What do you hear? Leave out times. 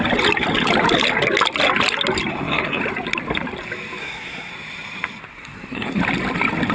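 A scuba diver breathing through a regulator underwater.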